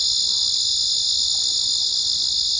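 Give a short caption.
Steady high-pitched chorus of crickets and other meadow insects.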